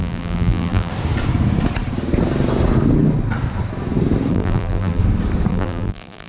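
Motor vehicle engine running close by on a street: a loud, low rumble that swells about two and a half to three and a half seconds in. It cuts off suddenly about six seconds in, leaving a much quieter background.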